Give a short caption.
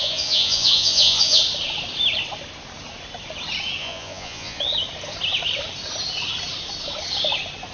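Small birds chirping and twittering, many short high calls.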